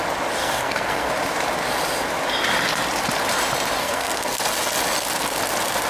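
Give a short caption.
Steady crackling and sizzling of the wood fire under a wire grill laid with cabbage leaves.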